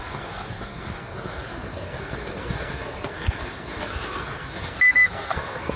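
Steady high-pitched chirring of meadow insects, with the soft footsteps of trail runners on grass coming closer near the end. Two short high beeps sound about five seconds in and are the loudest thing heard.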